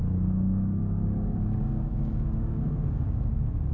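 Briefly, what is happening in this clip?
Cadillac CT4-V Blackwing's twin-turbocharged 3.6-litre V6 pulling hard in third gear under full acceleration.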